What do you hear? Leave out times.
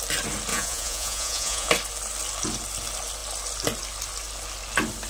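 Tomatoes and green chillies sizzling in oil in a clay pot, with a metal spoon clicking and scraping against the pot as they are stirred.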